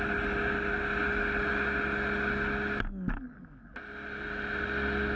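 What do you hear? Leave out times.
Greenworks electric pressure washer running while spraying soap through the high-pressure foam applicator: a steady motor-and-pump hum under a loud hiss of spray.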